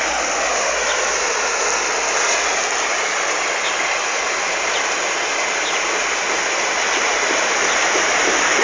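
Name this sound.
river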